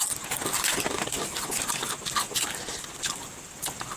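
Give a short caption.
Mukbang eating sounds.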